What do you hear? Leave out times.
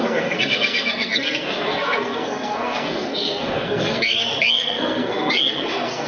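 Many small cage birds chirping and twittering in quick, repeated trills, over a murmur of people talking in a large hall.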